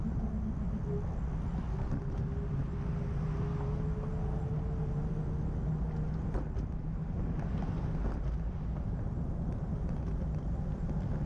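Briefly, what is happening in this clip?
Loud steady low rumble of road traffic and motion.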